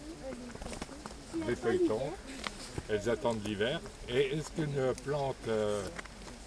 Champs à Nabord aux Panrées - Cornimont, France
26 October 2012